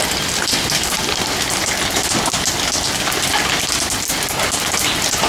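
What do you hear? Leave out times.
Raindrops and meltwater dripping through bare branches onto wet snow: a steady soft patter with irregular sharper single drips.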